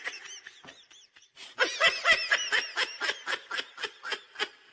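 A person laughing: a quick run of short, high-pitched snickers that pauses briefly, comes back loudest, and tails off.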